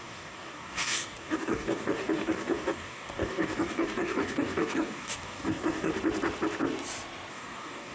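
Copper penny scratching the coating off a scratch-off lottery ticket in quick back-and-forth strokes: three runs of scraping from about one and a half seconds in to about six and a half seconds in, after a short hiss.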